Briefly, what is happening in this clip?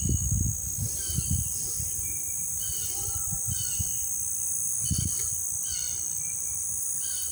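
Steady high-pitched chorus of summer insects.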